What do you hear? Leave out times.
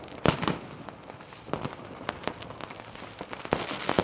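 New Year's Eve fireworks and firecrackers going off: a continuous run of bangs and pops at uneven intervals, some much louder than others.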